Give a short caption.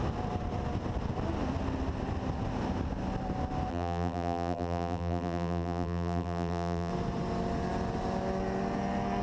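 Sport motorcycle engines running at highway speed, heard from a bike-mounted camera with a steady rush of wind and road noise.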